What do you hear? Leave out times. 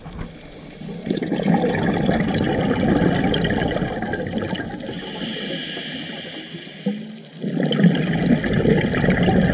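Scuba diver breathing through a regulator.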